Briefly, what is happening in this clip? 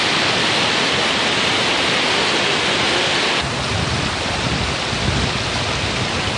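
Stream water rushing over rocks and down a waterfall cascade, a steady hiss of white water.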